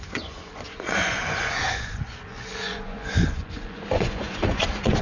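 Plastic lower dashboard trim panel of a 2006 Nissan X-Trail being worked loose by hand. It scrapes and rustles about half a second in, then gives a run of sharp clicks and knocks as it comes free, the loudest knock near the end.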